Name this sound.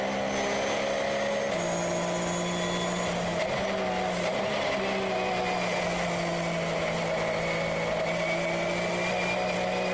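race car engine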